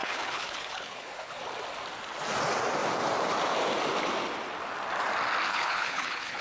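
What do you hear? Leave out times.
Waves breaking and washing up a shingle beach.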